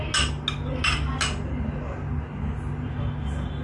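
Metal spoon clinking against a glass bowl four times in about a second and a half while scooping out solidified coconut oil.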